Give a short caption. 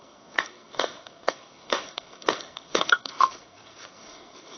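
Hazel wood being split.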